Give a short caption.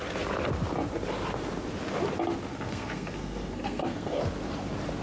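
Handling noise as a filter smoke hood is pulled down over a test dummy's head: soft rustling of the hood material with scattered light clicks and taps.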